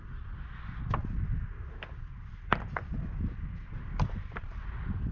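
About six sharp knocks at uneven intervals, over a steady low rumble.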